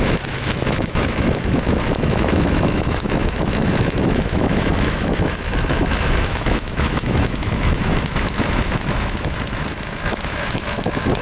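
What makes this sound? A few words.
motorcycle exhaust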